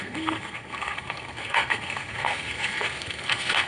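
Clear plastic parts bag crinkling and crackling as it is handled and opened, with a few sharp crackles, the loudest about one and a half seconds in and another near the end.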